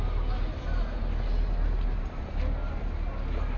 旗津區振興里, Kaohsiung City - In the small square
In the small square, Tourist, Hot weather, Birds